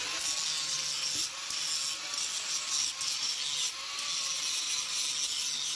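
Handheld angle grinder grinding steel: a steady high hiss with a faint whine that wavers in pitch.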